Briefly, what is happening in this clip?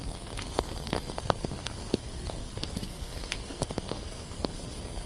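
Candle crackling: small irregular clicks and pops over a soft steady hiss.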